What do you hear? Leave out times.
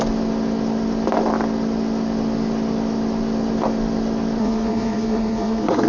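Small plastic Gogo's Crazy Bones figures being flicked and knocking against each other on a cardboard board.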